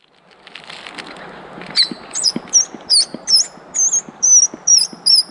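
A small animal calling: a quick run of about nine high, sweeping chirps, starting about one and a half seconds in and stopping shortly before the end.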